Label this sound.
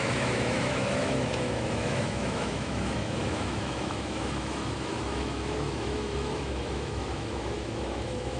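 SUV engine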